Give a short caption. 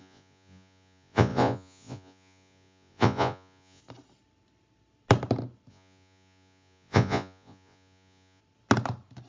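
A plastic highlighter tossed in flips and landing on a hard surface, over and over.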